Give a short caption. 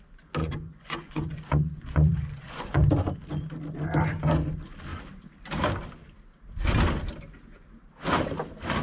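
Dry briars and dead undergrowth being dragged out with a fork.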